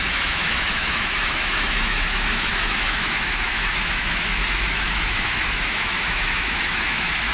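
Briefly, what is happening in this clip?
Artificial waterfall: water pouring down over rock faces and spattering onto the rocks below, a steady rushing hiss.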